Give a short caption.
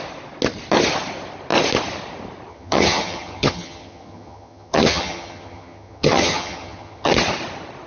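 Consumer aerial fireworks launching and bursting.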